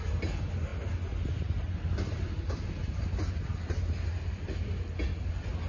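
Freight cars (covered hoppers and tank cars) rolling past close by: a steady low rumble with repeated clicks of the wheels over the rail joints.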